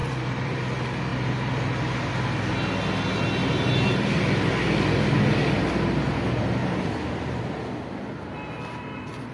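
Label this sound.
traffic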